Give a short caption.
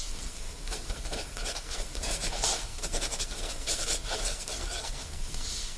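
Mechanical pencil writing on lined notebook paper: short runs of quick scratching strokes.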